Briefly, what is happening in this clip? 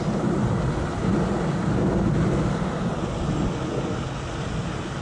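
Wind buffeting the camera's microphone: a steady low rumble with hiss over it.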